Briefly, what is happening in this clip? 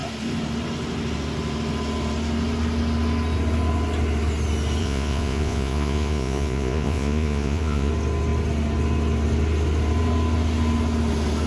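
Large diesel engine idling with a steady low drone, from the Doosan DX225 tracked excavator standing right beside the car.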